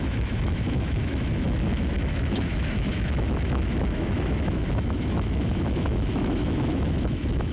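Loud, steady rumbling wind on the microphone of a mountain bike rider under way, with tyre noise and a few sharp clicks and knocks from the bike on a rough surface.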